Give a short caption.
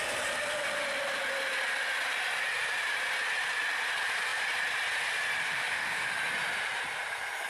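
Electric locomotive and its passenger coaches passing close by at speed on an electrified main line: a whine that drops slightly in pitch as the locomotive goes by.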